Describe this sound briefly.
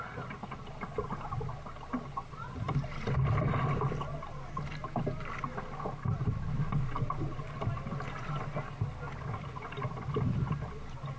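Water splashing and lapping against a plastic kayak's hull as it is paddled, with a few sharp knocks.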